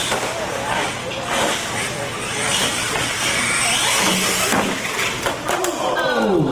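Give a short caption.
R/C monster truck running over plywood ramps on a concrete floor: a high motor whine, tyre scrub and repeated knocks as it hits the ramps and lands.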